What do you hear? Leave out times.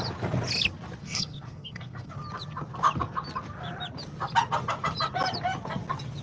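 A brood of day-old chicks of İspenç, Brahma, bantam Cochin and Sultan breeds peeping without pause: many short, high chirps that fall in pitch and overlap. Scattered light clicks and a faint steady low hum sit underneath.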